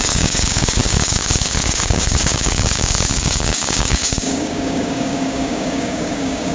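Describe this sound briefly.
CO2 MIG welding arc crackling and hissing steadily as an automatic carriage runs the torch along the seam.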